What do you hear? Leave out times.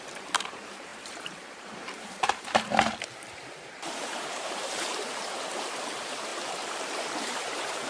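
Shallow rocky stream rippling and rushing.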